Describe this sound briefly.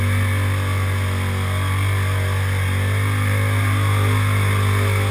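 Can-Am Renegade 800R ATV's V-twin engine running hard and steady as it ploughs through deep mud and water, with splashing spray.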